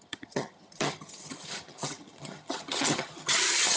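A taped cardboard shipping box being pulled open by hand: scattered knocks and rustles of the cardboard, then a longer scraping rasp near the end as the flaps come apart.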